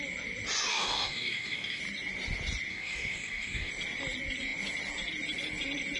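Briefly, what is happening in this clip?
Insects chirring in a steady, high-pitched chorus on one note.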